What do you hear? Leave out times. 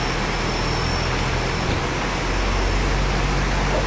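Steady outdoor background noise: an even rushing hiss over a low rumble.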